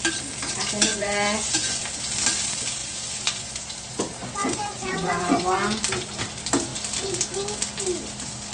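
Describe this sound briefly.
Chopped onion and garlic sizzling in hot oil in an aluminium wok, with a steady hiss, while a spatula stirs and scrapes them around the pan, giving frequent sharp ticks against the metal.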